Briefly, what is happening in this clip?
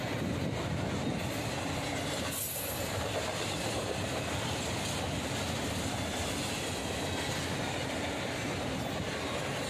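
Double-stack intermodal freight cars rolling past close by: a steady rumble of steel wheels on rail with clickety-clack, and thin high wheel squeal at times.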